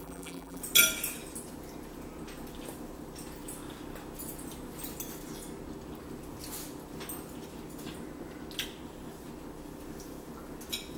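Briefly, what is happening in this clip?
Forks clinking and scraping against dinner plates in short, irregular clicks.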